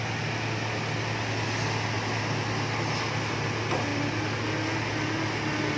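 Toyota Innova's four-cylinder engine idling steadily, heard from the open engine bay. The sound is even, with no knocking, which is taken as a sign that the engine is in normal, healthy condition.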